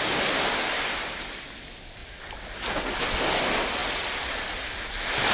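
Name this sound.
ocean waves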